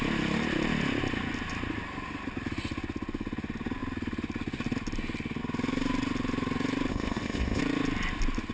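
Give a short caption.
Dirt bike engine under way on a rough trail, the throttle opening and closing so that the engine note swells and drops several times, with clatter and scraping from the bike over the ground. Heard through a helmet-mounted camera.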